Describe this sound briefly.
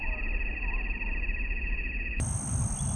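Birds chirping over a steady outdoor background with a low wind rumble on the microphone.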